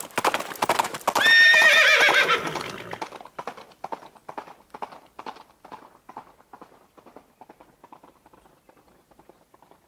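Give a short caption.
Horse hoofbeats in an even clip-clop, growing louder.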